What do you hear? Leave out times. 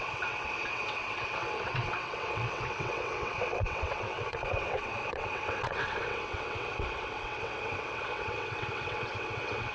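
Bath tap running steadily into a filling bathtub.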